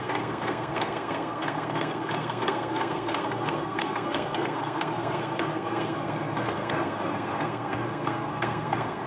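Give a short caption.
Electric meat grinder running, its motor humming steadily as the auger turns in the hopper.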